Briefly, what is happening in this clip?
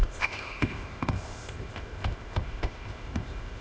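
Tennis ball bouncing on an indoor hard court as the server readies to serve: a string of sharp taps at uneven intervals, echoing a little in the hall.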